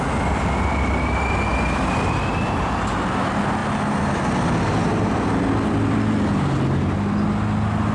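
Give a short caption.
Road traffic: cars, SUVs and vans driving past, their engines and tyres making a steady rush.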